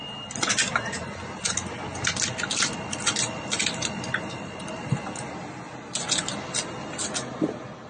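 Kitten claws scratching and clicking against a scratching post while batting at a feather toy: irregular sharp clicks in quick clusters, tailing off near the end.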